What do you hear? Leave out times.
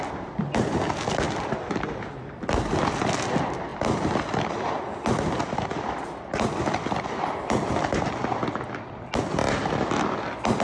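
A 25-shot consumer firework cake firing in sequence.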